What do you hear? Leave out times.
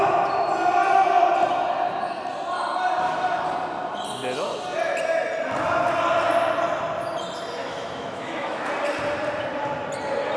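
A basketball bouncing on a gym's hard floor during play, with players' and spectators' voices calling out, echoing in a large sports hall.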